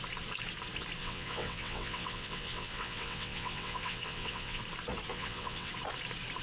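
Empanada deep-frying in a small pot of hot vegetable oil mixed with shortening: a steady sizzle with fine crackling, and a few sharper ticks.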